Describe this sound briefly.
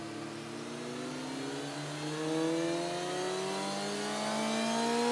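Honda CBR600 inline-four engine on a dyno, breathing through a Pipe Werx slip-on can with its baffle fitted.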